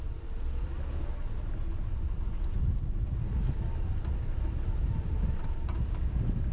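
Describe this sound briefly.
Wind buffeting the phone's microphone: a loud, uneven low rumble.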